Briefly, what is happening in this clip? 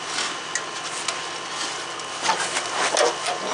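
Steel riding-mower deck being turned upside down on the grass: a few clanks and rattles of the deck and its pulleys.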